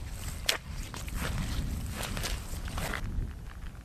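Footsteps swishing and crunching through dry moorland grass and heather, about half a dozen irregular steps, over a low rumble of wind on the microphone.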